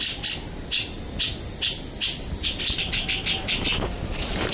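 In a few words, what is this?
insects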